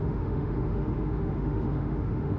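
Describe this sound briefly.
Steady cabin noise of an Airbus A220 at altitude, heard from a window seat beside the wing: a constant low rumble of its Pratt & Whitney PW1500G geared turbofan and the rushing air, with faint steady hums above it.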